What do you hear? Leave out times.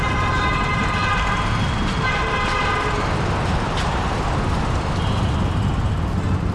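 Steady low rumble of road traffic.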